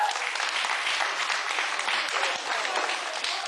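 Audience applauding, a dense patter of many hands clapping, with a voice calling out over it in the first half-second.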